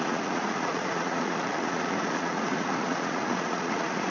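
Steady, even background hiss of room noise, with no distinct events.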